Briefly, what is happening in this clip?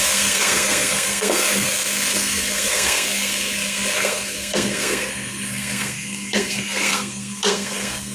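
Chicken, potatoes, carrots and tomatoes sizzling in oil in a pot while a wooden spoon stirs them.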